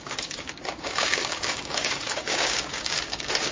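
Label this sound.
foil wrapper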